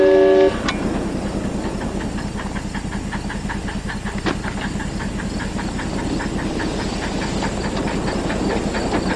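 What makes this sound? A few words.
miniature train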